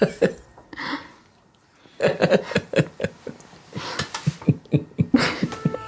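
Two women laughing together in quick, breathy bursts, starting after a short hush about one and a half seconds in.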